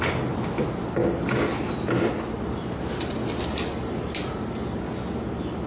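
Three sharp knocks, the last the loudest, followed by a few lighter clicks, from handling metal reloading tools at the bench.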